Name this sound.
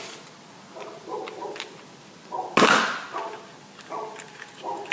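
plastic capsule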